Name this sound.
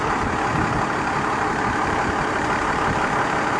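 traffic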